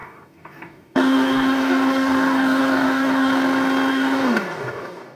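Electric blender jar blending yogurt with soaked walnuts and chopped nuts. It switches on abruptly about half a second in and runs at a steady pitch, then is switched off and winds down with a falling pitch near the end.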